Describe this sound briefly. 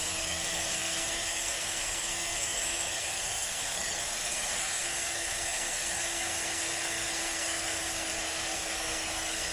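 An electric power tool running steadily while abrading the steel blade of a pair of tailor's shears, resurfacing it to take out pitting, with a steady grinding hiss over one motor tone.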